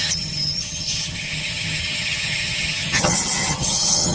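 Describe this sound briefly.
Shop vac with a narrow detail nozzle running, switched on abruptly, sucking debris out of a rear sunroof drain tube. It makes a steady, loud hissing rush of air with a high squeal, and the sound changes a few times as the nozzle is shifted against the drain.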